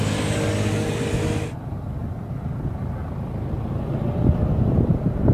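A vehicle engine running with a steady hum, which cuts off abruptly under two seconds in. A low, irregular rumbling follows, with surges of noise near the end.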